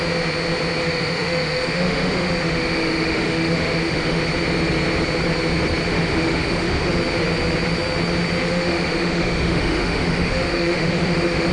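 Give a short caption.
Syma quadcopter's small electric motors and propellers running in flight: a steady whine made of several held tones over a hum and rush, heard close up from the drone's own camera.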